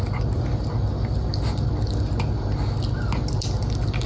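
Pomeranian spitz chewing and biting a fish treat, with scattered small crunches, over a steady low hum.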